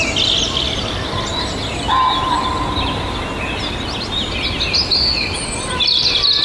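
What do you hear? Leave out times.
Many small birds chirping and twittering over a steady background hiss.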